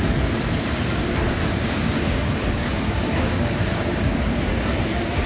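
Steady rushing of a waterfall and its stream tumbling down the wooded gorge below the boardwalk.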